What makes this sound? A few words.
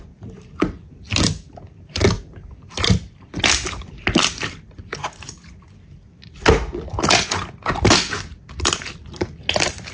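slime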